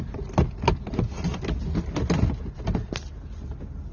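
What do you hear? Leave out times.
A CB radio in its mounting tray being pushed and slid into an overhead console slot: a run of irregular small knocks, clicks and scrapes, over a steady low rumble.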